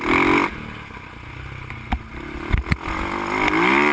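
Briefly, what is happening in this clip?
Dirt bike engine revving up and easing off again and again as the bike is ridden along a bumpy dirt trail. Frequent sharp knocks and rattles break in throughout.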